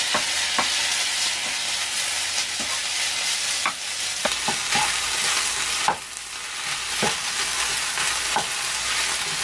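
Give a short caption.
Kimchi fried rice with Spam sizzling in a frying pan over a gas flame while a wooden spatula stirs and scrapes it, with scattered knocks of the spatula against the pan.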